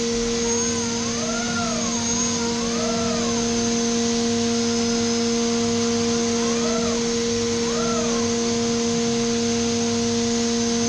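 Haas 5-axis trunnion mill back-chamfering with a 3 mm lollipop cutter: the spindle holds a steady high whine over a steady hiss, while the axis drives whine up and back down in pitch in repeated swoops as the tool works around the part. The swoops come about once a second, stop for a few seconds partway through, then return.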